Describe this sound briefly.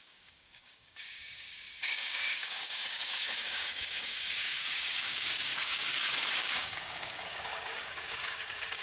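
Test water gushing out of a PVC drain line as an inflatable test plug is pulled from a wye fitting.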